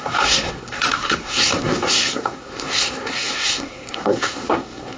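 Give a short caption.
Stacks of trading cards being handled.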